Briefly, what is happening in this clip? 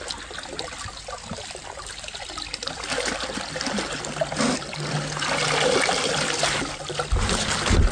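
Water trickling from a bamboo pipe into a plastic basin, with splashing as greens are washed by hand.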